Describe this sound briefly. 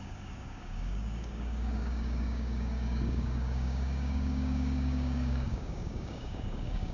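Tata LPK 3118 tipper truck's diesel engine labouring as the loaded truck climbs a dusty track.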